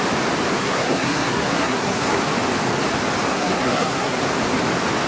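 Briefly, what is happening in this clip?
River water rushing steadily, an even wash of noise from fast-flowing water.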